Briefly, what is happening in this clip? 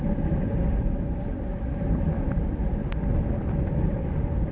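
Steady wind rushing over a handlebar-mounted camera on a bicycle at speed, with tyre noise on wet asphalt.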